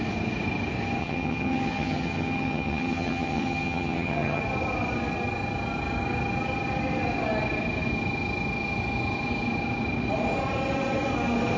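N700A Shinkansen train arriving and gliding slowly along the platform as it brakes to a stop. Steady running noise with a high whine held on one pitch, and lower tones that dip in pitch now and then.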